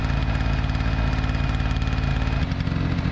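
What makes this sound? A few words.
generator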